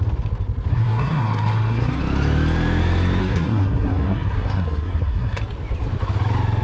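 A Honda CB 150F's single-cylinder four-stroke engine running as the motorcycle rides along at low speed. Its pitch rises from about a second in and eases back about two seconds later, then it runs steadily.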